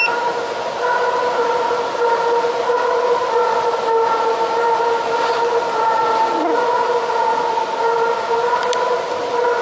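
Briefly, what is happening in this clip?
Russian hounds giving voice on a hare's trail at a distance: a drawn-out, wailing howl that runs on almost without a break, shifting a little in pitch now and then.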